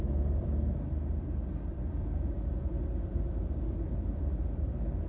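Steady low rumble of a Tata Nexon on the move, heard from inside the cabin: road and running noise of the car driving.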